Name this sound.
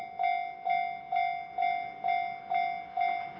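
crossing bell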